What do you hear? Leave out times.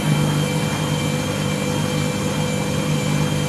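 Candy washing machine in its final spin: the motor and drum run with a steady hum and a light whine, with a couple of brief swells along the way.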